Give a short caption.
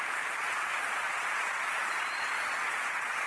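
A large audience applauding, steady and unbroken.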